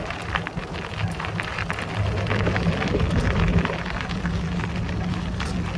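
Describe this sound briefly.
Bicycle tyres rolling over a gravel forest path.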